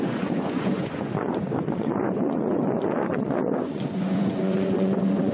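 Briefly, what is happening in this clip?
Wind buffeting the microphone over the wash of open sea.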